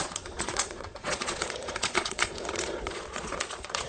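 Thin plastic packaging bags crinkling and rustling irregularly as they are handled.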